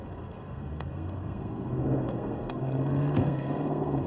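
An SUV's engine running as it drives up close, growing louder over the second half. A sharp click a little after three seconds in is the loudest sound, with a few faint clicks earlier.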